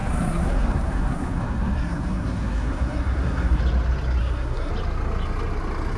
Meljska cesta, Maribor, Slovenia - corners for one minute
one minute for this corner: Meljska cesta 86
20 August 2012, ~20:00